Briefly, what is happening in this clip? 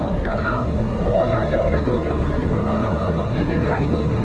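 Steady drone of a heavy truck's diesel engine heard inside the cab, with a constant hum, under continuous indistinct talk.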